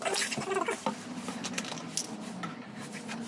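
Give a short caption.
A few sharp clicks and light knocks of a plastic engine-oil bottle and the filler cap being handled while topping up a motorcycle engine.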